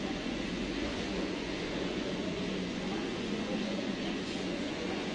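Steady restaurant background noise: an even, constant rumble and hum.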